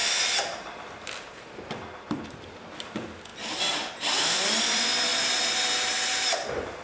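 Cordless drill-driver driving screws into a flush-mounted electrical box in the wall, running in bursts: a short run at the start, a brief blip about three and a half seconds in, then a longer run of about two and a half seconds whose pitch rises as the motor spins up.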